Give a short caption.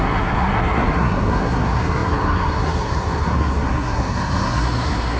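GEPRC Cinelog35 cinewhoop's propellers buzzing as it flies, the whine wavering up and down in pitch with the throttle, over a steady low rumble.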